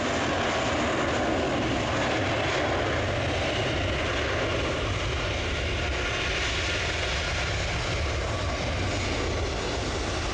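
Jet airliner's engines running loud and steady close by: an even rushing noise with a deep rumble underneath.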